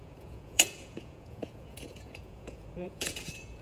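Sparring longswords clashing: one sharp, ringing clash about a second in, the loudest, then a quick flurry of clashes near the end, with lighter knocks between.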